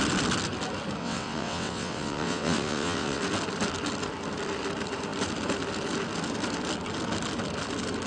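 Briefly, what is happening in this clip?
Rail speeder (track motorcar) running along the track.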